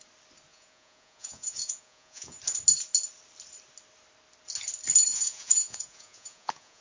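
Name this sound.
dog harness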